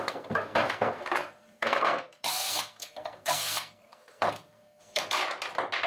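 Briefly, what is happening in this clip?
Workshop metalworking noise: short bursts of power tools working steel alternating with sharp clanks and knocks of metal parts, in quick irregular succession.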